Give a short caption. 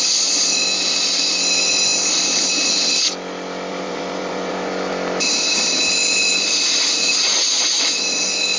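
Compressed air hissing and whistling from a blow gun held at the spark-plug hole of a cylinder head, blowing aluminium tapping chips out of the cylinder.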